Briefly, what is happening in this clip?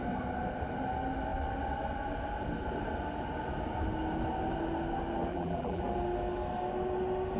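Inside a JR East E217 series motor car with a Mitsubishi IGBT VVVF inverter, at a station stop.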